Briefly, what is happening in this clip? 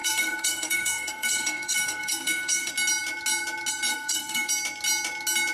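Level-crossing warning bell ringing with rapid, evenly repeated strokes while the barriers are down.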